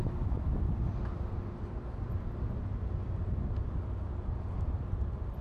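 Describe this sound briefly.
Wind buffeting a moving camera's microphone over road noise.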